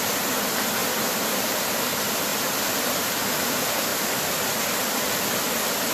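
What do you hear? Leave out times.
Small waterfall cascading over rocks into a pool.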